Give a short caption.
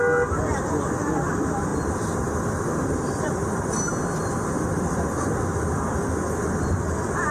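A busy, steady din of voices and traffic-like noise.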